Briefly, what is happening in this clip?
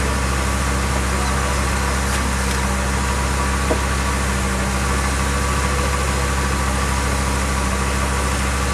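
A vehicle engine idling steadily, with a single sharp click late on.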